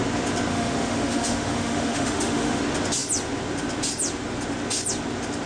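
Steady mechanical hum of a refrigerated Slurpee frozen-drink machine running. From about three seconds in, a high falling chirp repeats roughly once a second.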